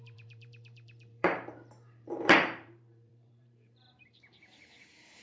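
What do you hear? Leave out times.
A wooden spoon knocks and scrapes against a glass mixing bowl as sticky dough is knocked off it.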